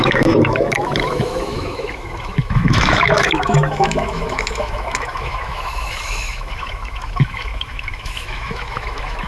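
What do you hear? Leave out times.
A scuba diver's exhaled breath bursting from the regulator as bubbles, recorded underwater.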